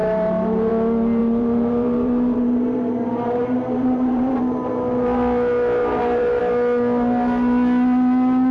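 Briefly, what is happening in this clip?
Ferrari race car engine running on track, one continuous note whose pitch climbs slowly with small dips.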